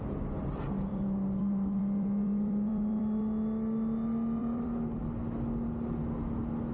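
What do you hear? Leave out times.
Lotus Exige's supercharged V6 at full throttle, heard inside the cabin.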